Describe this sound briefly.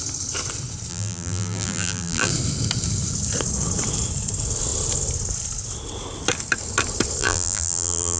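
A metal trowel digging in grassy soil: rustling and scraping, with sharp clicks as the blade strikes stones.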